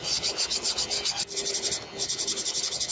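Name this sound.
sandpaper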